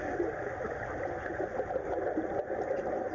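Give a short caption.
Swimming pool water heard from underwater: a steady, muffled rushing wash with a few faint clicks.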